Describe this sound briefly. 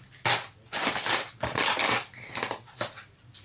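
Plastic-bagged kits and small plastic trays being packed into a clear plastic storage box: crinkling and rustling of the bags.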